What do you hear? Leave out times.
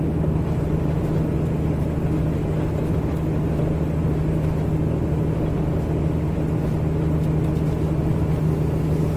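Tanker truck's diesel engine running steadily under way, a constant-pitched drone with road noise and no change in speed or load.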